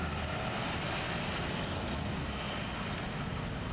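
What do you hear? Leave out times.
Diesel-electric locomotive running as it hauls container flatcars at shunting speed: a steady low engine rumble.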